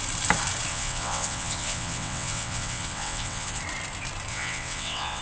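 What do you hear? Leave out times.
Pancake batter sizzling in a hot stainless steel frying pan as it is poured in, a steady soft hiss.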